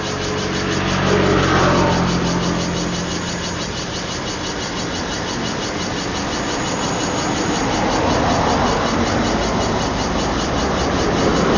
Cicadas, Traffic Sound, Dogs barking
Zoom H2n MS +XY